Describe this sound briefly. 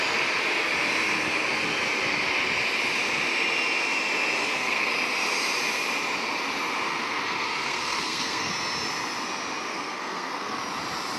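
Twin Rolls-Royce BR710 turbofans of a Bombardier Global Express business jet whining as it taxis.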